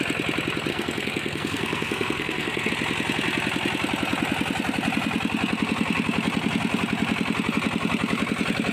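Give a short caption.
Single-cylinder diesel engine of a mobile rice-hulling vehicle running with an even pulsing beat.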